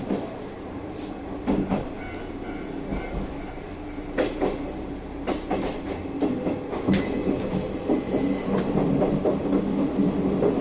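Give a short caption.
Isumi 350-series diesel railcar running along the line: the steady drone of its diesel engine, with sharp clicks of the wheels over rail joints and points.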